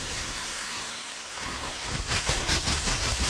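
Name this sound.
snowstorm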